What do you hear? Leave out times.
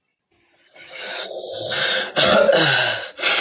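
A person coughing.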